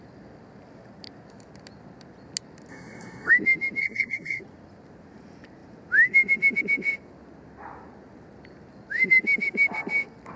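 A person whistling three times to call the puppies. Each call is a short rising note that levels off into a rapid fluttering trill about a second long.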